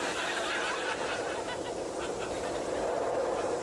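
Studio audience laughing, a steady, sustained wash of crowd laughter with no talking over it.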